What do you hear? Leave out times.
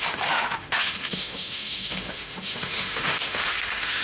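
A large sheet of origami paper rustling and crinkling as it is turned over and folded, with hands sliding across it to press the creases flat. The sounds come in irregular bursts with short quiet gaps.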